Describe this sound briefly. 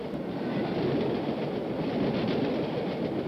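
A train passing by.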